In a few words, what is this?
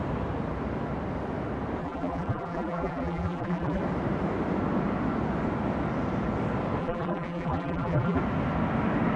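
jet airliner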